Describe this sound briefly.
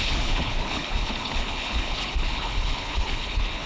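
Whitewater rapids rushing and splashing around a paddled aluminum canoe.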